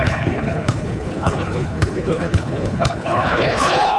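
Footballers shouting to each other on the pitch, with a run of sharp thuds of the ball being kicked and bouncing, about one every half second.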